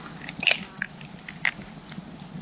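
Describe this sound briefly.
Eggshell being cracked and pulled apart by hand over a wooden bowl: a few separate small crackles.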